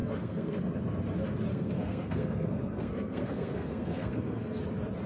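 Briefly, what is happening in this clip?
Ride noise inside a KTM-28 (71-628-01) low-floor tram under way: its wheels running on the rails and its traction drive giving a steady low rumble.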